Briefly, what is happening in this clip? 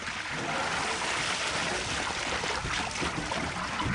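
Water splashing and sloshing in a metal basin as hands wash raw chicken wings.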